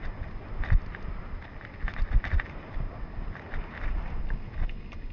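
Mountain bike riding over a bumpy grass and dirt trail: steady rumble of tyres and wind on the microphone, broken by scattered sharp knocks and rattles from the bike as it hits bumps.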